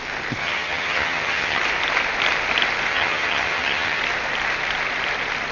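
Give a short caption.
Audience applauding, faint.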